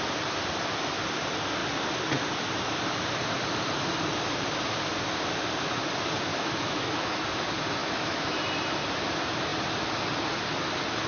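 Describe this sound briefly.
Heavy rain falling steadily on a pond and the trees around it: an even, dense hiss.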